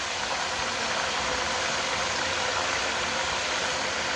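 Steady sizzling hiss from a hot, steaming cooking pot as liquid is ladled into it.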